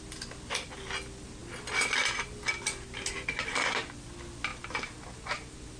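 Scattered clicks and light clattering of the hard parts of a spider-legged phone and camera mount being handled and fitted together, with a few louder bunches of clicks about one and a half and three and a half seconds in.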